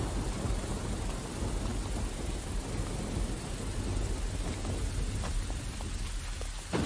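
Thunderstorm: rain falling with a continuous low rumble of thunder, then a sharp thunderclap about six and a half seconds in that rolls away.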